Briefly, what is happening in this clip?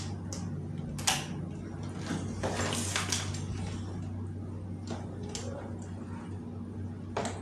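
Scattered clicks and knocks of a rugged convertible laptop (Panasonic Toughbook) being tapped on and handled, its screen swivelled and folded shut.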